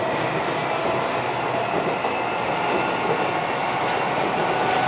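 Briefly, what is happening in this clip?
Seibu 6000 series electric train with Mitsubishi SiC-VVVF traction equipment running at speed, heard from inside the passenger car.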